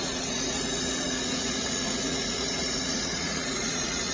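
Steady engine noise that runs evenly without change, with a hiss above it.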